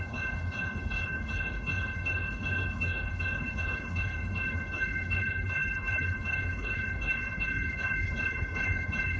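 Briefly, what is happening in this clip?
Railroad grade-crossing warning bell ringing steadily and continuously, over a low rumble of the train and wind.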